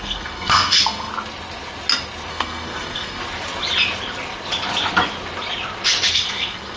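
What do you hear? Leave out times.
Kitchen cooking sounds at a gas stove: clinks, knocks and clatter of food and utensils going into a pot.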